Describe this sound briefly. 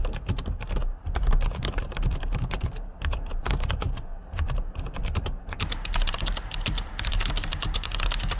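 Continuous typing on a low-profile chiclet-style computer keyboard: a dense, irregular run of key clicks with only brief gaps.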